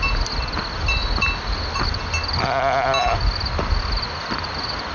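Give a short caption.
Valais Blacknose sheep bleating: four separate calls.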